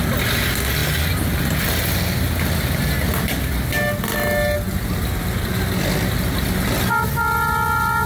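Vehicle engines running steadily while horns sound. There are short toots about halfway through, one longer two-note horn blast of about a second a little later, and a quick series of rapid honks near the end.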